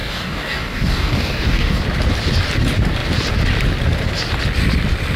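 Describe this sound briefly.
Wind buffeting the microphone: irregular low rumbling gusts that rise and fall throughout, with a few brief knocks.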